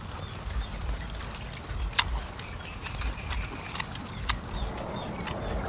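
A person chewing food close to the microphone: a run of soft, irregular thumps, with a few sharp clicks.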